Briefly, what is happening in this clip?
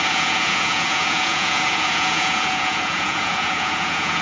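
Sawmill bandsaw running steadily as jati Belanda (Dutch teak) boards are fed through it, a constant machine drone with several steady tones and no pauses.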